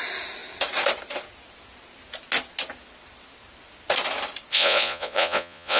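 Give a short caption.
Small glass dropper bottles and other skincare containers being handled and set down in a metal mesh drawer and acrylic organizer.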